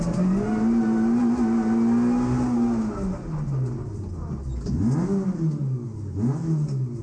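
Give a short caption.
Citroën Saxo rally car's four-cylinder engine, heard from inside the stripped cabin, revving up and dropping back through gear changes as it is driven hard.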